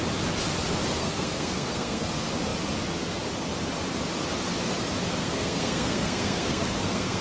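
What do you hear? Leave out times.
Ocean surf breaking, a steady wash of noise with no distinct rhythm.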